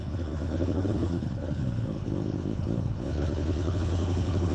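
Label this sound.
motorcycle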